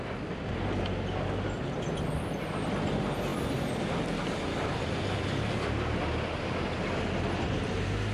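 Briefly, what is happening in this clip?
Diesel engine of a state-transport bus heard from inside the cabin, running steadily with road noise, its pitch shifting up and down.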